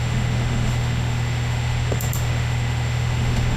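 Two computer mouse clicks in quick succession about two seconds in, over a steady low electrical hum.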